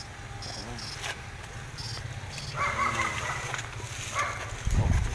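Steady low electric hum of an electrofishing shocker, with short high beeps repeating in the first few seconds and a few heavy low thumps near the end.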